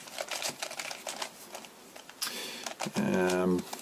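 3x3x3 Mixup Plus plastic puzzle cube clicking as its layers are turned by hand, a quick irregular run of small clicks with a sharper clack about halfway through. A short hummed voice sound comes in near the end.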